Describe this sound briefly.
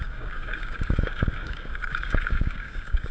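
Mountain bike riding fast down a rocky trail.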